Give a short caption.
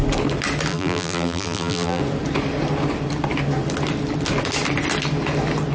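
Close-miked chewing of a chocolate-coated biscuit bar with the mouth closed: a run of small, irregular crunches and clicks as the biscuit pieces are broken down.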